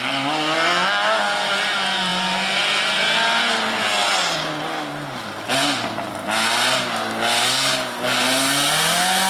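First-generation Renault Clio race car's engine revving hard, its pitch rising and falling again and again as the throttle is lifted and reapplied through a cone slalom. There are a few short crackles around the middle, and the car is loud and close near the end.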